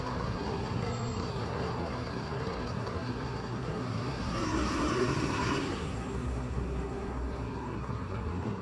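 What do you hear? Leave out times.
Mercedes-Benz Econic bin lorry running and moving off, a steady engine and road sound with a thin high whine throughout.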